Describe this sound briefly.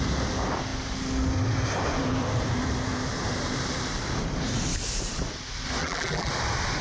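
Flyboard water jets rushing steadily, with wind buffeting the microphone, over a steady hum from the jet-ski engine pumping water up the hose.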